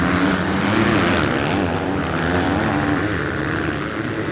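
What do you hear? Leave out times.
Many motocross bikes running hard at high revs as the pack races away.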